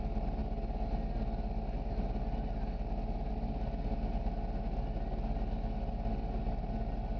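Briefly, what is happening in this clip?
ATV engine idling steadily.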